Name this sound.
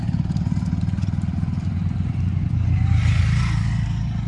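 motorcycle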